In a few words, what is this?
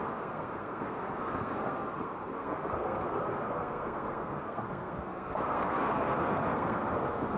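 sea waves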